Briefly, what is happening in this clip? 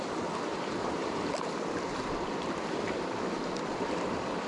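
Steady rush of the Arkansas River running over shallow riffles and rapids.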